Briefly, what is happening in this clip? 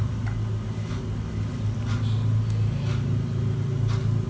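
Light clinks and scrapes of silicone-tipped tongs and a spatula against a wok and a plate as fried rice vermicelli is lifted out and served. A steady low hum runs underneath.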